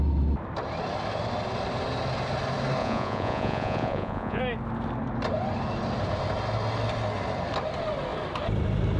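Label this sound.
truck engine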